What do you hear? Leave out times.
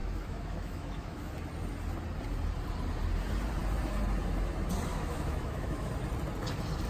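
City road traffic: cars, buses and trucks passing in a steady rumble of engines and tyres.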